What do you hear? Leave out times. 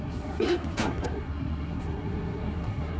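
A pickup truck engine idles with a steady low hum. Over it come scattered knocks and clanks as a manual pallet jack and a vending machine are moved about on the truck's metal liftgate.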